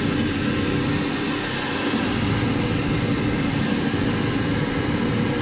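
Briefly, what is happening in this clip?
Air suspension dump valve exhausting the air bags of a Peterbilt air-leaf suspension: a steady, loud rush of escaping air with a low rumble underneath, as the bags empty and the truck lowers.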